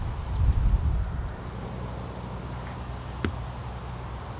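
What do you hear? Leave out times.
Open-air ambience on a golf course.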